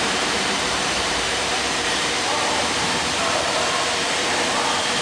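Vacuum lifting rig's pump running steadily, a loud even rush of noise with a constant hum, holding the vacuum for a precast concrete lift.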